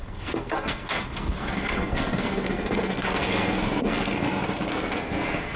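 Hands working rice in a plastic basin: scratchy rubbing with scattered light clicks and knocks. A motor hums faintly in the background from about the middle to near the end.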